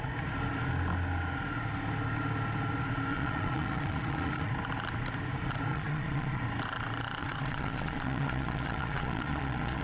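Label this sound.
motorcycle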